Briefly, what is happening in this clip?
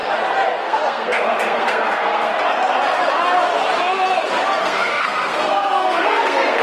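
Many voices talking and shouting at once, the crowd chatter of spectators at a football match, with a few sharp knocks mixed in.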